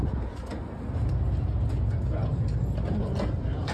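A steady low rumble sets in about a second in, with handling noise from a phone carried while walking and a few light clicks near the end.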